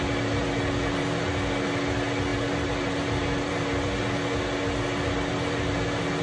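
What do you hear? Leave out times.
NutriBullet Rx blender running at full speed, whirring steadily as it purées corn kernels into a liquid cake batter.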